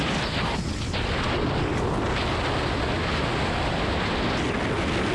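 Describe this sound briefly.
Loud, steady wind rush and buffeting on the microphone of a camera on a moving motorcycle, with the ride's engine and road noise buried underneath.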